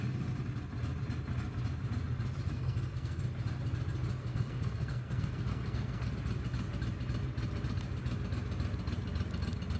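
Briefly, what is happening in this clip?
A 2009 Honda Shadow Spirit 750's liquid-cooled V-twin idles steadily through its chrome staggered pipes.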